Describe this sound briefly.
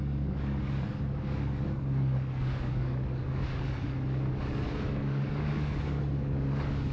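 Motorboat engine running steadily under way, with wind and water noise.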